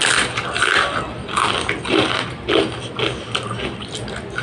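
Crunching bites and chewing of a crisp fried bitter-gourd (karela) fritter: two loud crunches in the first second, then softer crunches about every half second as it is chewed.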